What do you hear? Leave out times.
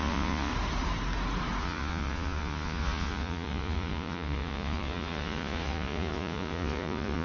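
Street traffic on a wet city road.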